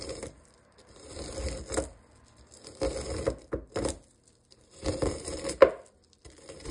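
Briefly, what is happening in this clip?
A kitchen knife slicing raw sweet corn kernels off the cob, crisp tearing strokes.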